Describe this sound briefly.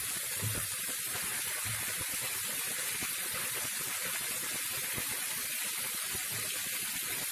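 Raw chicken pieces sizzling in hot oil in a nonstick frying pan, a steady even hiss just after they go into the oil.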